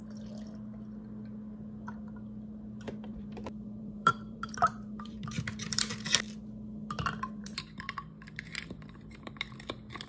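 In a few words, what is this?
glass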